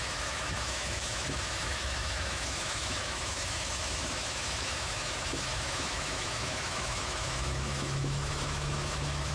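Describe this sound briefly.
Mackerel in green chilli sauce sizzling steadily in a frying pan as the cooking liquid reduces.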